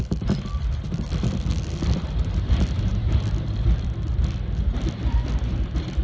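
Vintage R1/9 subway car running along the track into a tunnel, heard from the front of the car: a loud low rumble of wheels and running gear with a constant clatter of clicks and rattles.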